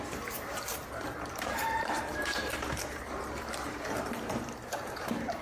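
Puppies and a kitten sucking at bottle nipples: a busy, irregular run of wet smacking clicks, with a couple of short squeaks about two seconds in.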